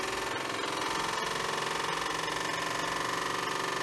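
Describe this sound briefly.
Beko WM5140W washing machine, its drum motor hot-wired for maximum speed, spinning up with a brick loose in the drum.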